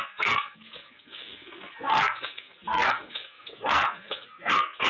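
Chihuahua–Jack Russell terrier mix puppy barking: about seven short, sharp yappy barks at irregular spacing, two close together at the start and a quick pair near the end.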